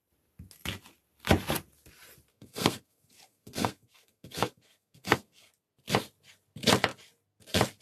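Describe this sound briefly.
Chef's knife cutting a raw onion on an end-grain wooden cutting board: a long series of separate cuts at irregular spacing, each ending in a knock on the wood.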